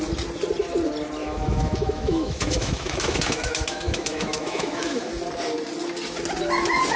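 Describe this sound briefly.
A flock of domestic pigeons cooing together, many low, wavering calls overlapping.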